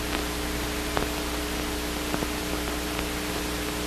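Steady hiss and a low electrical hum with a few faint clicks: the background noise of an old film soundtrack between lines of narration.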